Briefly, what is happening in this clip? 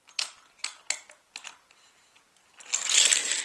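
Plastic clicks and snaps from a Take N Play Sodor Steamworks repair shed toy being worked by hand: one sharp snap.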